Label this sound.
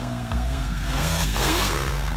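dirt bike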